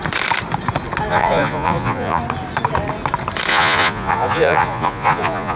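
A racehorse's hooves clopping in irregular sharp clicks on a paved path as it is led at a walk, with two short breathy hisses about half a second and three and a half seconds in, over faint background voices.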